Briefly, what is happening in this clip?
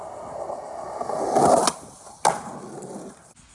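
Skateboard wheels rolling over rough concrete and asphalt, broken by about five sharp clacks of the board hitting the ground.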